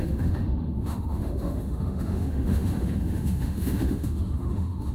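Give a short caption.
Covered hopper freight cars rolling past close by: a steady low rumble of wheels on rail, with occasional faint clicks.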